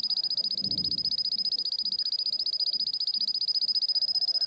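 Canary singing a long, rapid trill: one high note repeated many times a second without a break.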